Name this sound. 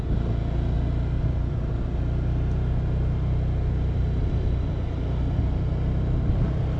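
motorcycle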